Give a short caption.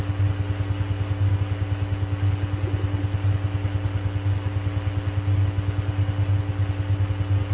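Steady low hum with a fine fast flutter and several fainter steady tones above it: the background noise of an air traffic control radio-frequency recording between transmissions.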